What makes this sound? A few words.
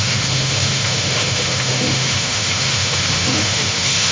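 frying food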